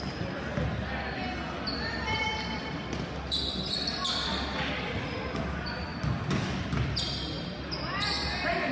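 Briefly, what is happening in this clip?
Basketball game in a large gym: a ball bouncing on the court as players dribble, mixed with many voices of spectators and players calling out throughout.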